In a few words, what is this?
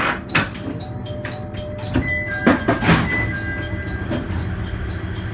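train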